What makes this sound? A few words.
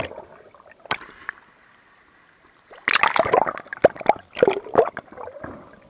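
water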